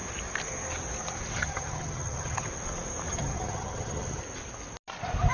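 Insects buzzing in a steady high-pitched chorus. The sound drops out for an instant about four and a half seconds in; after that, wind rumbles on the microphone and a few short chirps sound.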